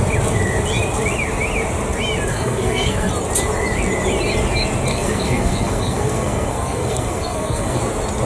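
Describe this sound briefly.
Many bees buzzing around an insect hotel in a steady drone, with short high chirps scattered through.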